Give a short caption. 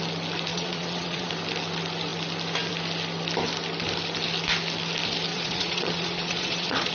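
Chopped onion, carrot and green peas sizzling in hot oil in a frying pan, a steady hiss.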